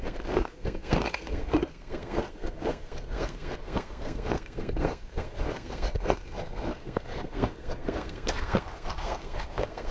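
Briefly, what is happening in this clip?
Shaved ice crunching as it is bitten and chewed, mixed with a metal spoon scraping through a bowl of shaved ice: a dense, unbroken run of crackling clicks.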